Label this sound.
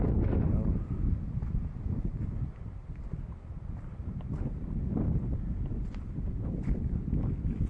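wind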